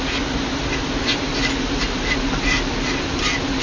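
A metal rod scraping and poking through crumbly magnesium nitride and magnesium oxide residue, making a series of short, irregular scratches over a steady low hum.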